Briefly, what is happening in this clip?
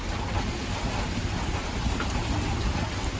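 Steady rain falling, an even hiss with a few light clicks.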